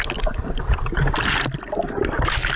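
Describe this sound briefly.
Water gurgling and sloshing close to the microphone.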